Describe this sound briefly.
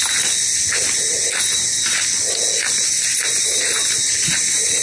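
Footsteps of someone walking over grass and dry leaves, with irregular crunches, clicks and soft knocks, over a steady high hiss.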